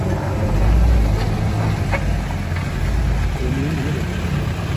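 Toyota Hilux pickup's engine running as it drives over the rough, broken road surface close past, a steady low drone that is loudest about a second in.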